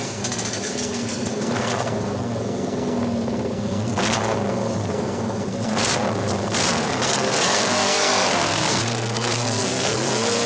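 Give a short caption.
Classic racing motorcycle engines running and revving, their pitch rising and falling again and again as the throttle is opened and closed.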